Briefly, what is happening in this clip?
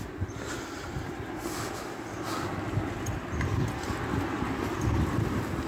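Footsteps of a person walking on a paved pavement, faint and irregular, over a steady low outdoor rumble.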